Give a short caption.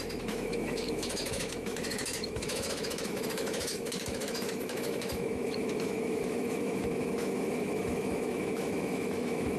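A forge running with a steady roar, with irregular clinks, knocks and scrapes of a hammer and a red-hot steel railroad spike against an anvil bending jig as the spike is bent.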